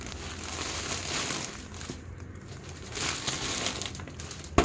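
Packaging crinkling and rustling as it is handled while new pillows are unwrapped, with a sharp click near the end.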